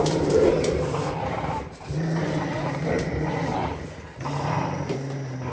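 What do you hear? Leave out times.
Rottweilers, an adult and puppies, making play growls while tugging a rope toy between them.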